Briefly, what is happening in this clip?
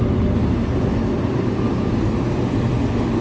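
An Indian Railways electric locomotive hauling passenger coaches passes close by, with a steady loud rumble.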